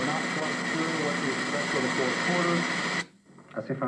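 A voice under a loud, steady hiss and a high steady whistle. It cuts off suddenly a little after three seconds in.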